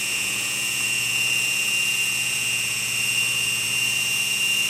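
Ninja food chopper's motor running steadily with a high whine, blending cottage cheese smooth.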